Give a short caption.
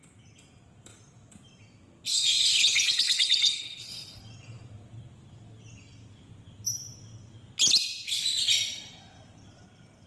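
Lovebird calling in short bursts of shrill chirps and chatter.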